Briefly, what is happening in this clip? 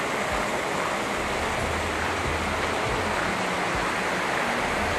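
Steady rush of a small mountain stream cascading over rocks.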